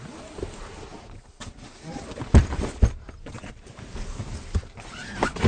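Luggage and items being handled in a car's cargo area with the rear seats folded: scattered rustling and knocking, and two heavy thuds about half a second apart near the middle.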